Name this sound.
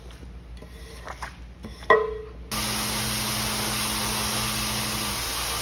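water spray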